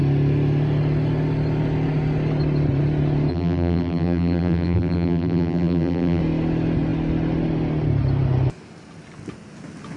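ATV engine running at a steady, nearly constant pitch. It cuts off abruptly about eight and a half seconds in, leaving only faint ticking.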